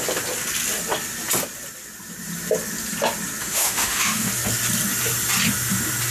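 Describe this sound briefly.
Kitchen faucet running into a plastic measuring cup.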